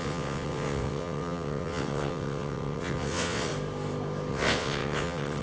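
Steady low hum of background room noise, with a few faint rustles and knocks from someone rummaging off-frame for a tape measure.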